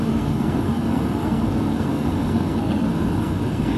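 Steady background noise, a low hum with hiss, even throughout with no distinct events.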